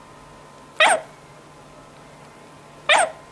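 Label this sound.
parrot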